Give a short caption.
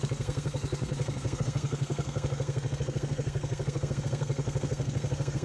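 Suzuki Raider 150's single-cylinder four-stroke engine idling on a freshly fitted Koso EVO 30mm flat-slide carburettor while its idle and air-mixture screws are being set.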